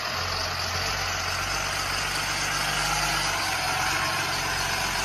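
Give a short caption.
School bus engine running as the bus drives slowly past, growing gradually louder.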